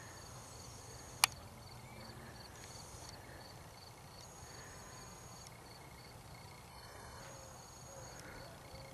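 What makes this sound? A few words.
cricket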